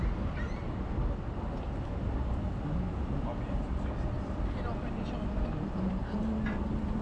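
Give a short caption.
Steady outdoor city ambience: a constant low rumble of traffic and moving air on the microphone, with faint voices of passers-by now and then.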